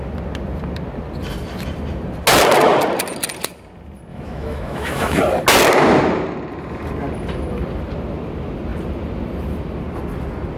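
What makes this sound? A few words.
pistol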